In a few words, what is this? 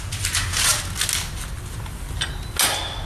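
heat sealer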